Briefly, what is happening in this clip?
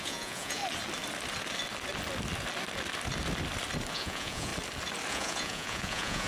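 Outdoor ambience of wind gusting on the microphone, with indistinct voices of people nearby.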